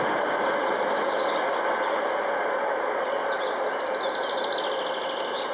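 Train hauled by a Czech class 750 diesel locomotive moving away, its engine and rail noise fading steadily. Birds chirp over it from about half a second in.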